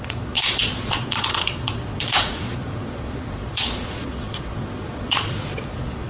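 Crab-leg shells being cracked with a metal hand crab cracker: a handful of sharp cracks a second or so apart, with smaller crackling clicks between the first few.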